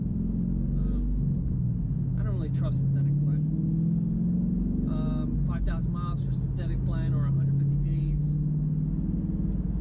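Car engine and road noise heard inside the cabin while driving: a steady low drone whose pitch rises and falls a little, with a man talking over it in stretches.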